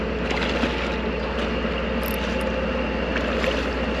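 Diesel engine of a passing canal barge running with a steady low drone.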